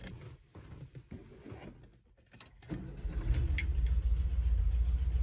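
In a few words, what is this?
car engine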